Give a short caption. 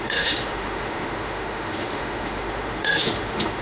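Bunches of keys on metal rings being hung on and pulled off a magnetic wooden key holder: repeated metallic clicks as the rings meet the magnets, and the keys jangle against each other.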